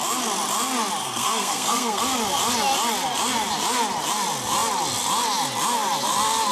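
Small two-stroke engine of a radio-controlled racing boat running at high speed, its pitch swooping up and down over and over, then settling to a steadier note near the end.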